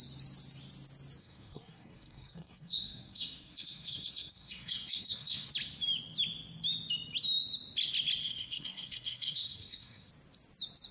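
White-eye (pleci) singing in full voice: a fast, nearly unbroken stream of high chirps and short trills.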